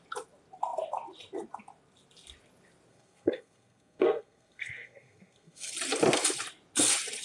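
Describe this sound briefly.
Drinking water from a plastic bottle: swigs and gulps with water sloshing in the bottle, coming in irregular bursts.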